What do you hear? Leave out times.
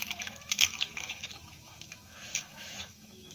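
Close-up eating sounds: mouth chewing of curry and rice with a series of sharp crisp crunches as papad is bitten.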